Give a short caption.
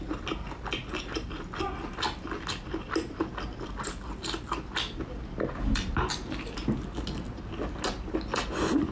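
Close-miked eating sounds: wet chewing and lip-smacking of braised pork intestines, made up of many sharp, irregular clicks.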